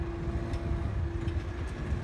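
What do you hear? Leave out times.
Level crossing barriers lifting.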